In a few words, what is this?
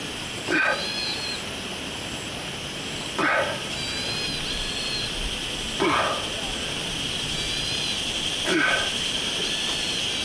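human breathing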